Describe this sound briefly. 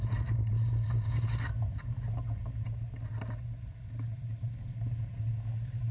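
Steady low rumble of a bicycle riding over wet city streets, heard through a handlebar-mounted GoPro Hero 2 in its waterproof housing, which muffles the sound and passes on road vibration.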